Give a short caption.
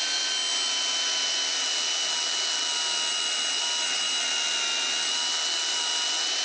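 Hougen HMD130 right-angle magnetic drill running an annular cutter up through a steel beam, drilling upside down: a steady high motor-and-gear whine over the cutting noise.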